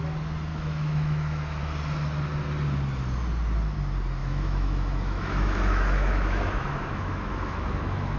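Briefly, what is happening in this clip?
Street traffic: a steady low engine hum with several cars and heavier vehicles passing.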